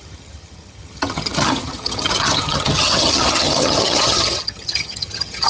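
Water poured from a plastic gallon jug into a cut-open plastic jug container, splashing as it fills. The pour starts about half a second in, is heaviest in the middle, then eases off into a few drips near the end.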